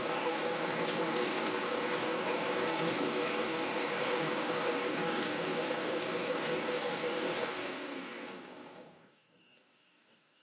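Metal lathe running, its gear drive whirring steadily with a mix of steady tones; about seven and a half seconds in it is switched off and winds down over a second or two.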